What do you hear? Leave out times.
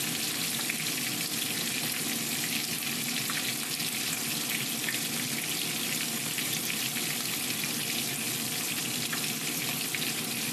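Whole galunggong (round scad) shallow-frying in hot oil in a nonstick pan: a steady, dense sizzle with fine crackling pops and no let-up, over a faint steady hum.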